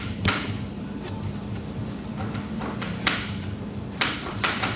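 A knock as the phone filming is set in place, then from about three seconds in, sharp separate clicks about half a second apart: a table tennis ball bouncing on the table and off paddles as a rally starts.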